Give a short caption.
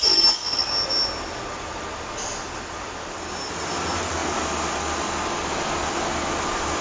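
A Class 142 Pacer diesel railbus.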